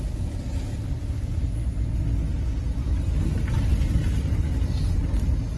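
Steady low rumble of a car driving on a road: engine, tyre and road noise inside the vehicle.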